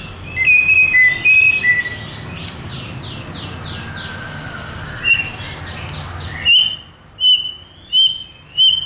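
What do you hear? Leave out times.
White-rumped shama (murai batu) singing: a varied, loud run of clear whistles, rising glides and fast trills.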